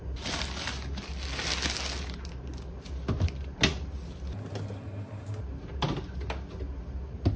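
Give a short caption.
Food containers and plastic packaging being taken out of a side-by-side refrigerator: rustling and crinkling of plastic.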